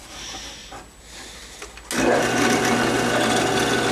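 Drill press boring a hole into a model engine piston through a guide block. It starts suddenly about one and a half seconds in and then runs steadily with a low motor hum and dense cutting noise.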